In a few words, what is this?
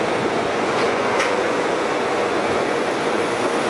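electric train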